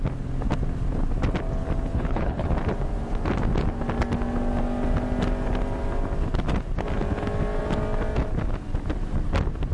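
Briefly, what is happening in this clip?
In-cabin sound of a 2013 Scion FR-S's 2.0-litre flat-four with an aftermarket header, driven hard on a race track. The engine note climbs in several pulls through the gears and drops between them as the car slows for a turn, over steady wind and road noise.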